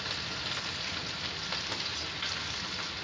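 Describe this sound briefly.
Breaded pieces frying in hot oil in a wok, a steady sizzle with scattered sharper crackles and pops.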